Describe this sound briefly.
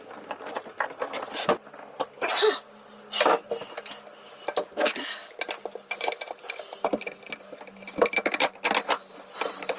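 Irregular clicks, taps and light knocks of hands working plastic fittings, hose and cable on a watermaker pump module in a wooden cabinet.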